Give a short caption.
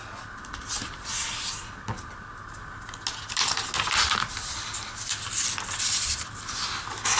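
A square sheet of origami paper being folded by hand: rustling and sliding with crisp creasing strokes, coming in irregular bursts with a few short sharp clicks.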